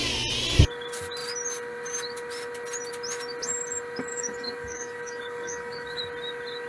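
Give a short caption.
Corded drill with a paddle mixer whirring as it stirs tile mortar in a plastic bucket, wavering in pitch.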